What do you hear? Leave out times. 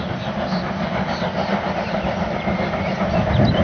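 Steam tank locomotive 30053 going away.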